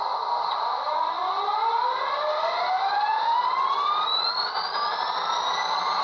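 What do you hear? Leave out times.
Sound decoder of an HO scale Rapido F40PH-2D model (ESU LokSound) playing through the model's small speaker.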